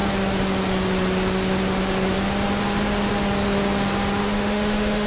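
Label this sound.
electric motor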